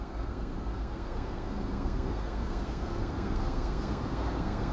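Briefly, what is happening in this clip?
Steady low rumbling background noise that slowly grows louder, with no distinct events.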